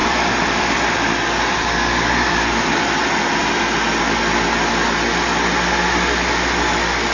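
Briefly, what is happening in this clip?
Windsor Versamatic commercial upright vacuum cleaner running steadily as it is pushed over a rug, a constant motor tone over rushing air.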